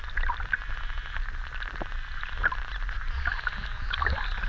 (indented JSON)
{
  "title": "Jūrmala, Latvia, Lielupe underwater",
  "date": "2020-07-23 10:15:00",
  "description": "hydrophome in river Lielupe",
  "latitude": "56.97",
  "longitude": "23.80",
  "timezone": "Europe/Riga"
}